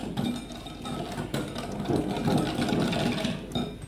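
Metal wire whisk beating a yolk, sugar and cornstarch batter in a glass bowl: a steady, rhythmic clatter of the wires against the glass.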